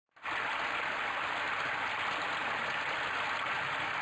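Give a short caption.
Steady rush of water pouring from culvert pipes into a shallow chalk stream.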